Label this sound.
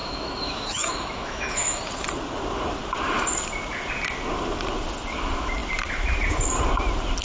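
meadow bunting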